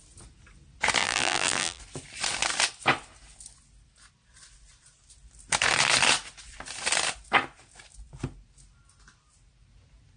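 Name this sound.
playing cards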